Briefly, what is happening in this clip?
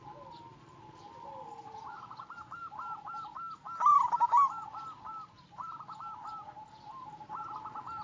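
Zebra dove (perkutut) cooing: repeated phrases of rapid rolling notes.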